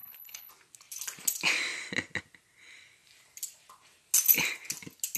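Dog snapping its jaws at a beetle and biting air, in two short bursts of sharp snaps and breathy noise: one about half a second in and a louder one about four seconds in.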